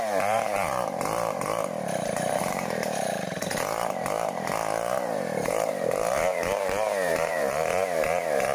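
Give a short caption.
Stihl 070 two-stroke chainsaw running at high throttle as it cuts into the base of a bitti tree trunk.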